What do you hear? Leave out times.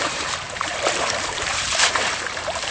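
A cast net being swished and dunked in shallow river water, with repeated irregular splashing and sloshing.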